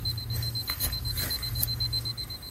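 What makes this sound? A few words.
timer alarm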